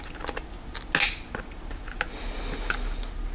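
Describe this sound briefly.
Metal tweezers clicking and ticking against a MacBook Air's trackpad cable connector and chassis: a few sharp clicks.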